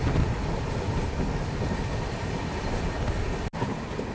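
Passenger express train running along the line, heard from outside its coach: steady, loud running noise of the wheels on the rails, strongest in the low range. It cuts out for an instant about three and a half seconds in.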